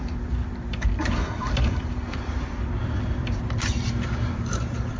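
Cleaning rod pushing a cloth patch on a jag through the bore of a .308 bolt-action rifle, the third patch pass of a bore cleaning. It is faint, with a few light clicks and taps from the rod, the sharpest about two seconds in and again near four seconds.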